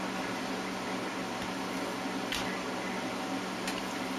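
A steady fan hum, with a sharp knock on the wooden cutting board about two and a half seconds in and a fainter one near the end.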